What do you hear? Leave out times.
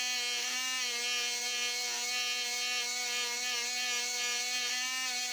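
Small handheld rotary tool running steadily at high speed, cleaning model train locomotive wheels and rollers. Its whine dips slightly in pitch a few times as it is pressed against the part.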